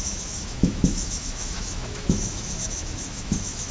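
Marker pen writing on a whiteboard: short squeaky, scratchy strokes in quick groups as letters are formed, with a few soft knocks of the pen against the board.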